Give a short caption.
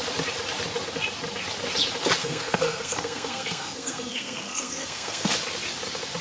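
Outdoor wildlife ambience: many short, high, falling chirps scattered throughout over a steady hiss.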